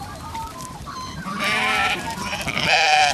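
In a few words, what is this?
sheep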